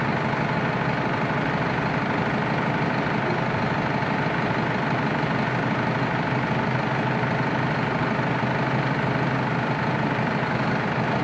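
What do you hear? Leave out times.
Tractor diesel engine running steadily.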